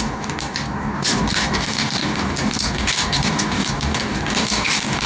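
Foil Pokémon booster pack wrapper being torn open and crinkled by hand: an irregular run of sharp crackles and snaps, loudest about a second in and near the end.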